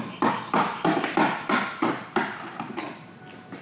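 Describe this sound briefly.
Hammer tapping on a wooden form around a freshly poured concrete manhole lid.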